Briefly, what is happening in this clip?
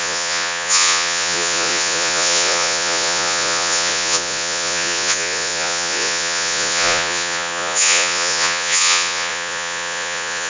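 A seam ripper cutting through the stitching of a soft-top's rear-window seam.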